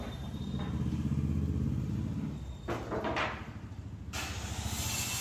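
A low motor rumble that swells and eases over the first few seconds, then, about four seconds in, the loud steady hiss of a woodworking power tool starting to cut teak.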